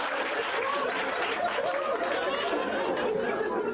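Audience laughing and reacting, many voices at once in a steady wash.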